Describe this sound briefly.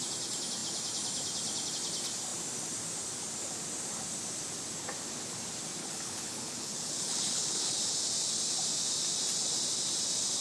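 Cicadas buzzing.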